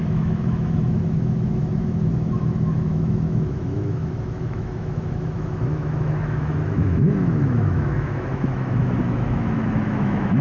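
A motor vehicle engine idling steadily, with a brief rising engine note about six and a half seconds in.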